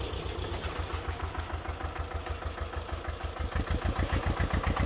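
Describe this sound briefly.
Vintage tractor's diesel engine working hard under load as the tractor churns through deep mud, with a fast, even firing beat.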